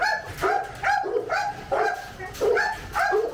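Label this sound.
dog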